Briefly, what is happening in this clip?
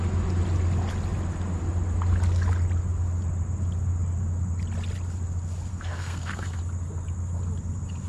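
Hands sloshing and splashing in shallow stream water, with short splashes now and then, over a steady low hum and a steady high whine.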